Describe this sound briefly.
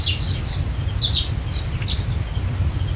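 Rural outdoor ambience: a steady high-pitched insect drone.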